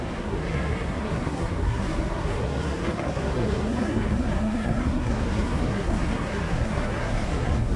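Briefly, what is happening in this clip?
Wind buffeting the microphone in a steady low rumble, over the rush of water from a cruise ship under way, with a faint steady hum underneath.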